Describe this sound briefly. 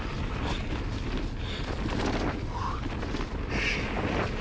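Wind buffeting an action-camera microphone on a Merida Big Trail 500 hardtail mountain bike riding down a dirt and gravel trail, over steady tyre rumble and scattered knocks and clatter from the bike jolting over stones.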